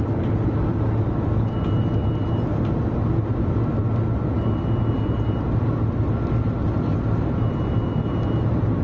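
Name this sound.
maglev train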